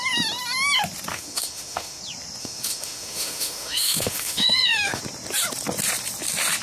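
Kitten meowing three times, each a short cry that rises then falls, as a monkey grapples with it; scuffling knocks and rustles in between.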